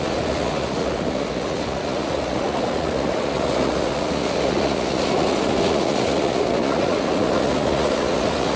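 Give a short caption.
Rough surf and breaking waves washing steadily.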